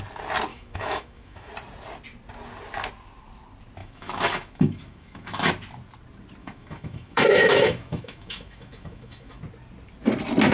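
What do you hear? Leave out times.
Hair being worked with a bristle brush: a string of short, irregular brushing and rustling strokes, with the clatter of styling tools being handled.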